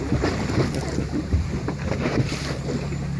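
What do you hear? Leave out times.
Boat engine running steadily at a low hum, with wind buffeting the microphone and water slapping and splashing against the hull.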